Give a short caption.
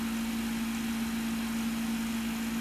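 Room tone: a steady low hum with faint hiss, unchanging throughout.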